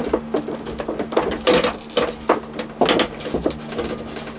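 Heat-softened orange rubber LPG hose being forced and twisted by hand onto the gas hob's metal inlet fitting: irregular rubbing, scraping and small knocks of hose against hob, a few a second.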